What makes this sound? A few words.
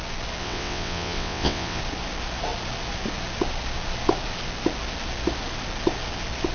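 rag wiping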